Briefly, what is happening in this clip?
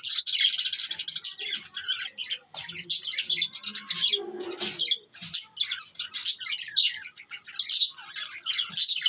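A flock of budgerigars chirping and chattering.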